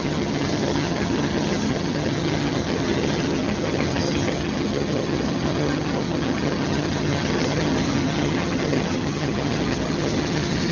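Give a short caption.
Freight cars of a CSX mixed freight train rolling past close by: a steady rumble and clatter of steel wheels on the rails as boxcars, covered hoppers and lumber-loaded centerbeam flatcars go by.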